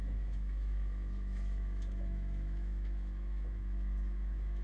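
Boat engine running at a steady, even drone with no change in speed.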